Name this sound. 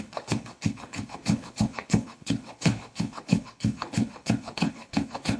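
knife scraping wood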